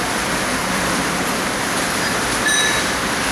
Villa Arson, Avenue Stephen Liegeard, Nice, France - Heavy rain on skylight in Villa Arson
Rain on the skylight next to Villa Arson's Internat kitchen where you can hear some people cooking.
Il pleut comme les vaches qui pissent sur le fenêtre de l'Internat de Villa Arson, à côté du cuisine où les gens font leur repas.